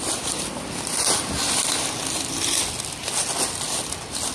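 Dry grass stems and twigs crackling and snapping underfoot as someone pushes down through brush on foot, in irregular crunches, the sharpest a little over a second in.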